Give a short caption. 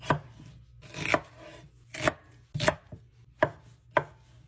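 Kitchen knife chopping vegetables on a wooden cutting board: a string of sharp, uneven knocks.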